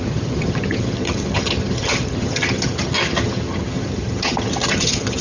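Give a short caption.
A cat mouthing and chewing at a strip of tape stuck to its face: faint scattered clicks and crinkles of mouth and tape.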